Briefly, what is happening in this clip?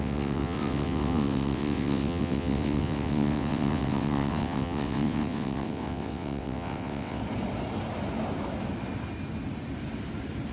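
Diesel locomotive engine running as the locomotive and its train of wagons approach and pass along the track, a steady low hum with rail noise.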